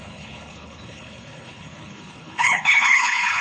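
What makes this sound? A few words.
rooster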